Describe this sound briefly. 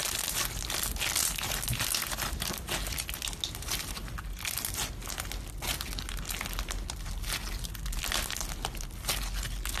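Clear slime packed with beads being stretched and pressed by hand, a dense crackling and popping.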